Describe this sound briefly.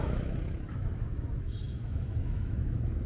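Steady low rumble of city street ambience, mostly road traffic.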